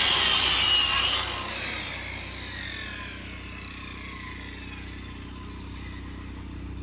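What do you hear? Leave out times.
Corded Metabo HPT circular saw crosscutting freshly sawn wooden boards.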